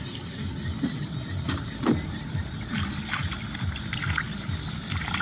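Muddy water in a shallow puddle splashing and sloshing as hands and bare feet move through it to catch fish by hand, with a few sharper splashes among the uneven sloshing.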